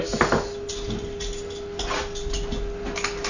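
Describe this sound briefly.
Light handling noises, scattered rustles and taps, as a shrink-wrapped trading-card box is picked up and set down on a table.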